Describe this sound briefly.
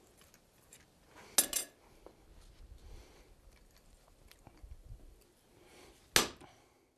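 Hammer blows on a hand punch held on red-hot 1/8-inch sheet steel on an anvil, punching eye and pupil marks into the wings of a forged butterfly.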